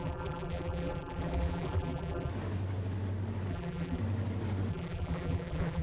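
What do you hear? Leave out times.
Freight train passing close by.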